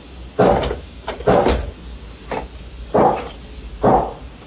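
Electrical switch panel being fitted into its opening in a wooden helm console: about seven irregular knocks and bumps of the panel against the wood.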